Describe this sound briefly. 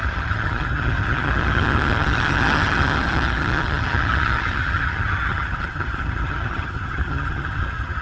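Wind rushing over the microphone of a camera on a paraglider in flight.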